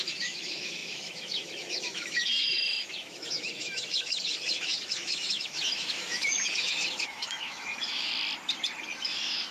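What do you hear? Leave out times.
Many songbirds chirping and calling at once, short high chirps overlapping without a break.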